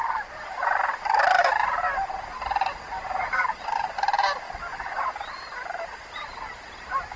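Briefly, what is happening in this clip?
A large flock of sandhill cranes calling together.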